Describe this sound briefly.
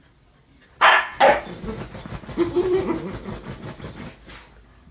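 Husky puppy barking.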